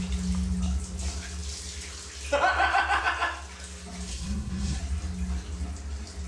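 Water running from a tap as a man washes his wet hands, over a low steady hum, with a short burst of a person's voice about two and a half seconds in.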